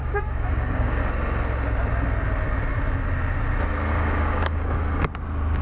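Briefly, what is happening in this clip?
BMW F 850 GS parallel-twin engine running steadily at town speed, heard from the bike with wind and road noise.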